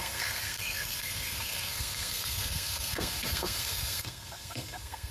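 Filled dough pockets deep-frying in hot oil in a pan: a steady sizzle, with a few sharp pops and crackles about three seconds in.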